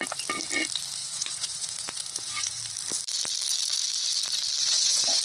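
Masala-coated sardines shallow-frying in oil on a flat black griddle: a steady sizzle with scattered crackles and pops. A little past halfway the sizzle suddenly gets louder.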